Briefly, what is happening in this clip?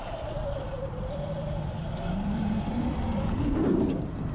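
Sur Ron electric dirt bike riding: a wavering motor whine over rushing wind and tyre noise.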